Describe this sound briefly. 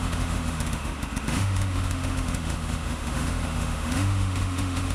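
Cold start of a 2004 Polaris Pro X 550 snowmobile's two-stroke twin on full choke: two short pulls that don't catch.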